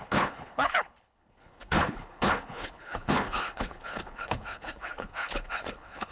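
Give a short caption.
Pretend gunfire in a finger-pistol shootout.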